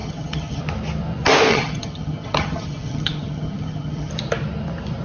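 Handling sounds during an unboxing: one sharp knock about one and a half seconds in, then a few faint clicks, over a steady low hum.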